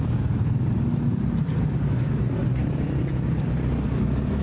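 Steady low rumble of road traffic, motorcycles and cars running along a busy street.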